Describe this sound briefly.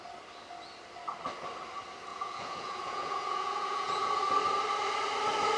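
JR Yokosuka Line E217-series electric train approaching and growing steadily louder: rail noise with a steady whine.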